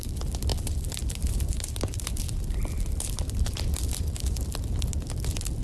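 Wood fire crackling: burning logs and embers giving off many sharp, irregular pops and snaps, several a second, over a steady low rumble.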